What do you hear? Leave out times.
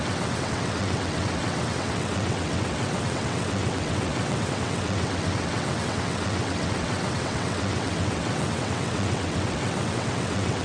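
Steady pink noise, high-passed above 80 Hz. It plays first as the plain test signal.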